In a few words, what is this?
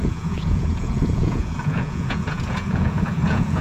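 hydraulic breaker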